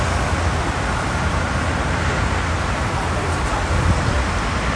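Steady traffic and engine noise: a low, even hum under a constant hiss, with no distinct events.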